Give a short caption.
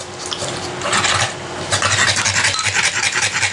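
Pug panting fast and steadily, overheated after a walk.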